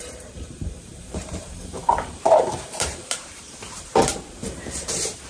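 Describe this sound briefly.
Cumin seeds frying in hot oil in a steel bowl over a wood fire: a faint steady sizzle with about five sharp pops scattered through it.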